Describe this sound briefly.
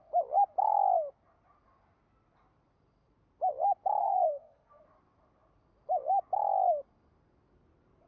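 Spotted dove cooing.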